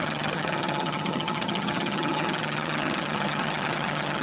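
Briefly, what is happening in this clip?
Ford 445 loader tractor's three-cylinder diesel engine running steadily.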